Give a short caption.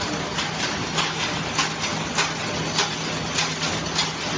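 Automatic cutlery-set wrapping machine running.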